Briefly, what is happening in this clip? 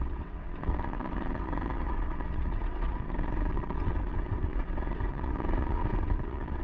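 Dirt bike engine revving up and down at low speed over rough trail, with the chassis and suspension clattering.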